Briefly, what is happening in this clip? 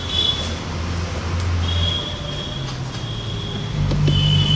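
Street traffic: vehicle engines running with a steady low hum, and horns honking in short repeated toots.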